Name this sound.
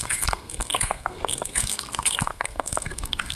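hairbrush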